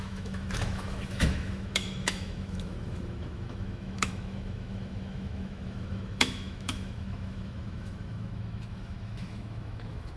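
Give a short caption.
A steady low hum under scattered sharp clicks and knocks.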